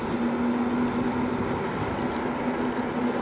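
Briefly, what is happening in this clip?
Segway Ninebot Max G2 electric scooter riding at speed: a steady hum with tyre noise from the coarse path surface.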